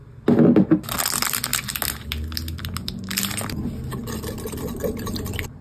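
A small metal whisk and a measuring spoon clinking and scraping against a glass mixing bowl as a liquid sauce is stirred. It starts with a sharp knock about half a second in, then a busy clatter, then softer stirring that stops just before the end.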